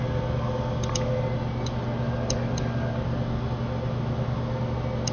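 Computer mouse clicking: about seven short, sharp clicks, some in quick pairs, over a faint steady hum.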